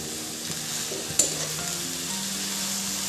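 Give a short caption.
Strips of ridge gourd, potato and brinjal sizzling in hot oil in a metal kadai as a metal spatula stirs them, with four sharp clinks of the spatula against the pan.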